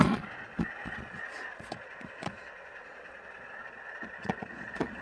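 Tsunami sound decoder in an HO-scale Alco RS3 model playing the diesel engine sound at idle through the model's small speaker, a steady thin hum. Several light knocks break in, the loudest just after the start.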